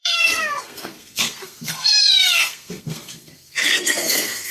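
Kitten meowing: two high-pitched meows that slide downward in pitch, about two seconds apart, followed by a short noisy burst near the end.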